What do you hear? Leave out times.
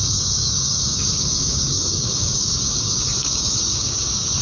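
Steady, high-pitched chorus of insects in summer foliage, over a low steady rumble.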